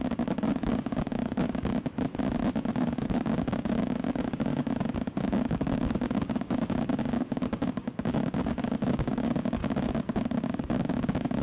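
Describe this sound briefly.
Aerial firework shells bursting in a dense, continuous barrage, the bangs coming too fast to count.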